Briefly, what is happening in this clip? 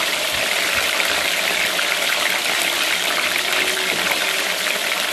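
Frozen, cornstarch-coated potato fries deep-frying in hot oil in a steel wok.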